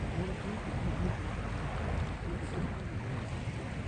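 Small waves washing gently onto a sandy beach: a steady, even wash.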